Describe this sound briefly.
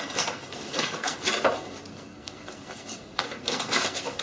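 Rustling and crinkling of a packet of dry yeast being handled at the bread maker's pan.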